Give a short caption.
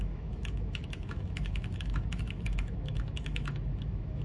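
Steady, fast typing on a 40% mechanical keyboard with stock, unlubed Gateron Yellow KS-3x47 linear switches, PBT Cherry-profile keycaps and an acrylic sandwich case: a dense, unbroken stream of keystroke clacks. The unlubed switches still have spring ping, by the uploader's account.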